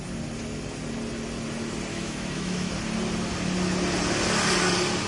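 A motor vehicle's engine passing by, its hum growing louder to a peak near the end and then starting to fade.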